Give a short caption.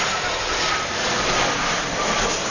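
Jet airliner engine noise: a loud, steady rush with a faint whine.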